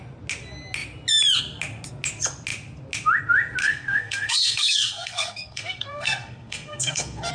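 Indian ringneck parrots calling: sharp clicks throughout, a loud squawk about a second in and another about four seconds in, a run of four short rising whistles just before the second squawk, and wavering warbling chatter near the end.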